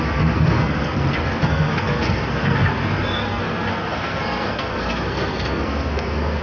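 Volvo EC300 tracked excavator working: its diesel engine runs steadily under a scatter of sharp metal clanks and a few brief high squeals.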